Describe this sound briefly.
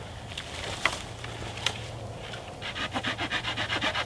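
Small folding handsaw cutting through a green sapling pole, a steady run of quick, even back-and-forth strokes, preceded by footsteps in dry leaf litter.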